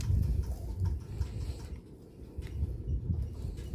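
Low rumbling handling noise with a few faint clicks as a small glass gel polish bottle is handled and its brush cap unscrewed.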